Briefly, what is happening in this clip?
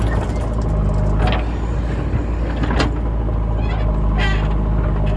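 JCB backhoe loader's diesel engine running steadily while loading, with several sharp knocks along the way.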